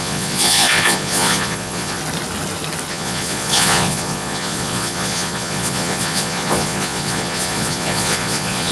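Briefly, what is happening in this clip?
A steel spatula stirring and lifting Maggi noodles with scrambled egg in an aluminium kadai over a low sizzle.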